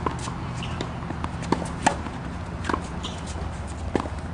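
Tennis balls struck by rackets and bouncing on a hard court: a string of sharp pops and knocks at uneven spacing, the loudest two about two and three seconds in, over a steady low rumble.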